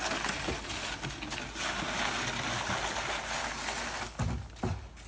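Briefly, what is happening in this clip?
A plastic snow shovel scraping slush across wet wooden deck boards, a long rasping scrape with a few knocks of the blade against the boards.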